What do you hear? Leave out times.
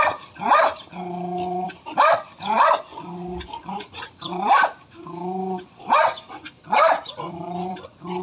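Dogs barking and yipping in play, about ten sharp barks spaced irregularly, with lower, drawn-out vocal sounds between them.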